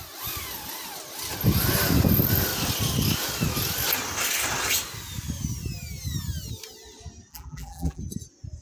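A motor running with a whine that rises and falls in pitch, over a low rumble. About four and a half seconds in it winds down, the whine falling steadily in pitch.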